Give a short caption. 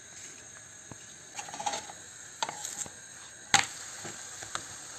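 Thin pancake batter sizzling in a hot oiled frying pan, a steady hiss.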